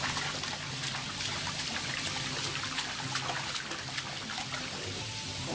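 Water hissing steadily from a hand-held hose spray nozzle into an inflatable paddling pool. Splashes and spatters crackle through it as a baby slaps at the water.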